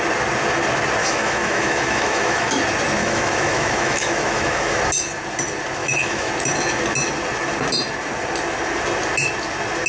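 Metal fork clinking and scraping against a plate while cutting and spearing boiled potatoes and chicken cutlets: about ten sharp clinks, most of them in the second half.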